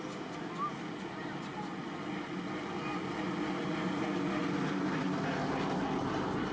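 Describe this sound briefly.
A motor vehicle passing.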